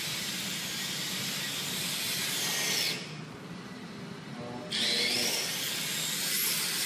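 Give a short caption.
Electric RC drift cars sliding on a hard terrazzo floor. The motors whine and the tyres hiss, rising and falling in bursts as the throttle is worked on and off to swing the tail out.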